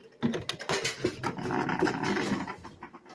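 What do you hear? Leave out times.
Handling noises from a coffee creamer box and a phone held in one hand: irregular rustling, scuffs and small knocks.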